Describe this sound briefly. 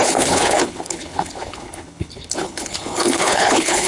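Plastic toy dump truck pushed by hand along a rubber strip over gravel, its wheels rattling and scraping.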